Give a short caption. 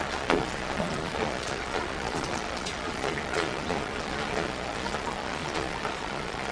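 Steady rain falling: an even hiss with many separate drops striking close by at irregular moments.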